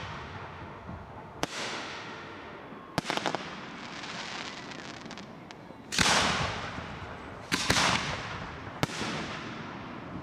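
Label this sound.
fireworks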